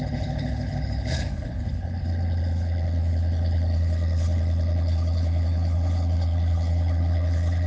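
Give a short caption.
1978 Chevrolet Corvette's 350 small-block V8 with a Flowmaster exhaust, cold-started.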